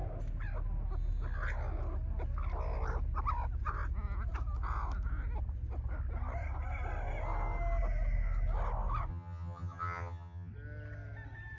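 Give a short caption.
A flock of domestic chickens calling: many hens clucking over and over, with roosters crowing now and then.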